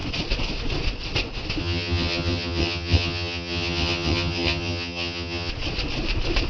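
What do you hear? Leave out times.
Spotted dove cooing repeatedly, with flurries of wing flaps, over a steady high hiss.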